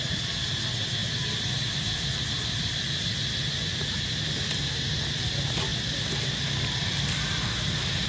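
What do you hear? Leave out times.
A steady drone of forest insects: a continuous high buzz that holds the same pitch throughout, over a low rumble.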